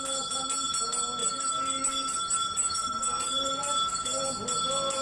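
Temple bell rung rapidly and without a break, its ringing tone held steady, with a low monotone chant going on beneath it.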